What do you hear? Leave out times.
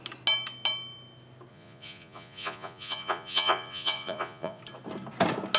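Irregular metal clinks and taps with a short ring, from hand tools and small steel brake parts knocking together while the rear brake caliper of a Honda GL1500 Gold Wing is reassembled.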